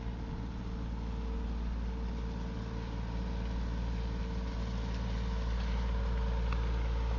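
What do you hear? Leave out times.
A large engine running steadily with a low, even hum that grows louder through the whole stretch, among city street noise.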